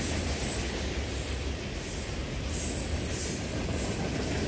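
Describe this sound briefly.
Freight cars of a long mixed freight train rolling past.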